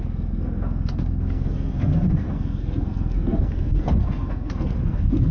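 Wind on the microphone over a low steady rumble aboard a small boat at sea, with a few light knocks.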